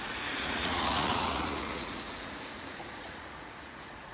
Sound effects > Vehicles
car sunny 11
car, engine, vehicle